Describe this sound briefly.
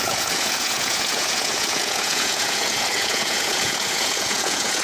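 Tata 2 HP solar BLDC surface pump running, with water gushing steadily from its 2.5-inch outlet and splashing onto wet ground.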